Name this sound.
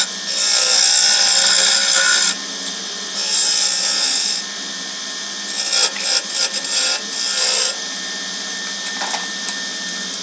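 wood lathe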